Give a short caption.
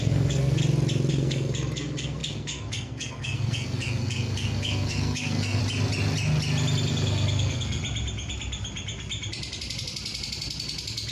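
Fischer's lovebird singing its long 'ngekek' chatter.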